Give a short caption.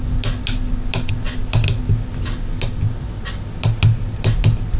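Pockettype miniature keyboard's microswitches clicking under slow, halting typing.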